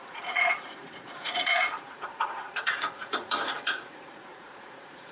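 Metal tweezers clinking against a small metal cup as it is lifted off a homemade beer-can alcohol stove: two ringing clinks about a half and one and a half seconds in, then a quick run of lighter clicks and taps until about three and a half seconds in.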